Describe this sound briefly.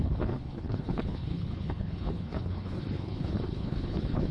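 Wind buffeting the microphone of a motorcycle-mounted camera, with engine and road noise beneath, while riding at highway speed.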